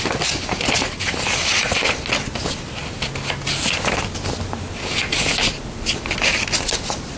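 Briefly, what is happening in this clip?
Tarot cards being handled and shuffled: soft slides, flicks and taps of card stock, coming in several short bursts with pauses between.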